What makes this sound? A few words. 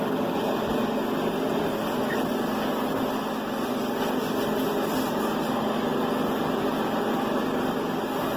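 room noise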